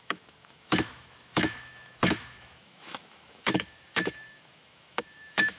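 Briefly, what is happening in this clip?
The sharpened side edge of a cheap steel survival folding shovel hacking repeatedly at a thin branch: about ten sharp strikes, irregularly spaced, some weaker than others, several leaving a faint metallic ring. The blade fails to chop through, only scraping off a little bark.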